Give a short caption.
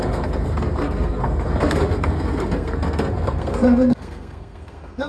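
Busy fairground crowd noise: many people chattering at once with clatter.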